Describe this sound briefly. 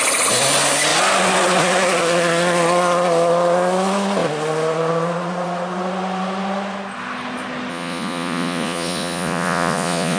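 Skoda Fabia R5 rally car's turbocharged four-cylinder engine revving hard on gravel.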